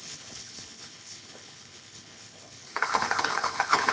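Chopped onion and garlic sizzling faintly in olive oil in a non-stick frying pan as they start to soften. About three seconds in, a spatula begins scraping and stirring them around the pan in quick irregular strokes.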